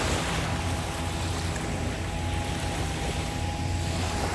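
Small sea waves washing onto a sandy beach, a brighter wash just as it begins, over a steady low hum.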